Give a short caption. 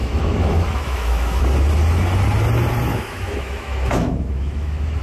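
Diesel engines of heavy earthmoving machinery running under load, with swells in power.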